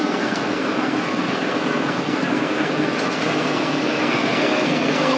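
Steady background vehicle noise that grows louder toward the end.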